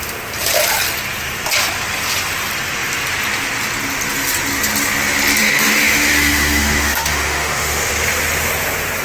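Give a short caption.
A plastic scoop digging ice out of a plastic basin and into a plastic cup, with a few sharp clicks and clinks.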